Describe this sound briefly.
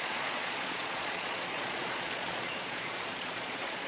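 Heavy downpour: a steady hiss of rain pouring onto the ground and surfaces.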